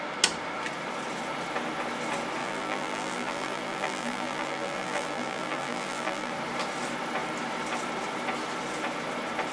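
Warco WM250V lathe starting at its slowest speed: a sharp click about half a second in, then the bare spindle turning with a steady motor hum and a faint regular tick about twice a second.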